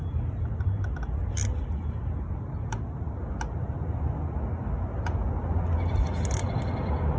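Socket ratchet clicking as it tightens a new spark plug into the cylinder head: several sharp clicks spaced about a second apart, over a steady low background rumble.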